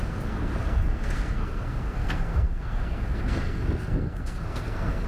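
Steady city street traffic rumble, with wind buffeting the microphone.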